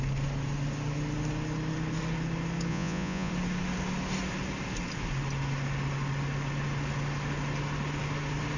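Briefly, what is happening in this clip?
The Audi 100 Quattro Turbo's 2.2-litre ten-valve turbocharged five-cylinder engine (MC), heard from inside the cabin, accelerating with its note climbing steadily.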